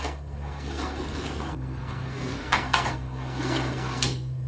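Hot Wheels Monster Jam die-cast toy trucks running on orange plastic track, with a few sharp clacks as they strike the track and rig, two close together about two and a half seconds in. A steady low hum lies underneath.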